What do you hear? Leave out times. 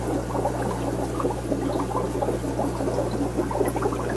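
Aquarium water bubbling and trickling from the tank's circulation, a steady dense crackle over a constant low electrical hum.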